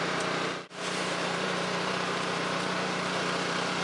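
A small engine running steadily with a low, even drone that cuts out briefly about a second in, then carries on unchanged.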